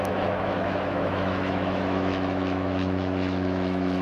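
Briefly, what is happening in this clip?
Airbus A330-300's Rolls-Royce Trent 700 turbofans at takeoff thrust as the airliner lifts off and climbs away: a steady, loud jet noise with low droning tones underneath.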